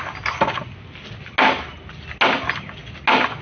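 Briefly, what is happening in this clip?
Chopping blows of a blade into bamboo, splitting the pole.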